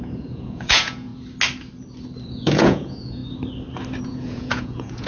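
Sharp plastic snaps and clicks from a toy revolver being handled: two snaps about a second in and a louder one near the middle, then a few faint clicks near the end, over a faint steady hum.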